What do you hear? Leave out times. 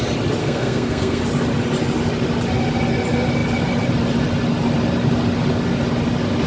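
Interior of a stationary SMRT Kawasaki C151 train with its doors open: the steady hum and air noise of the train's onboard equipment, mainly its air-conditioning.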